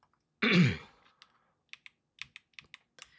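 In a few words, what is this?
computer keyboard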